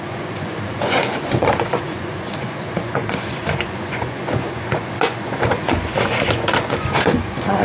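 Clear plastic packaging rustling and crinkling as it is handled, with irregular sharp crackles.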